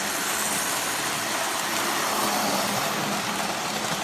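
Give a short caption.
Model train running on tubular metal track.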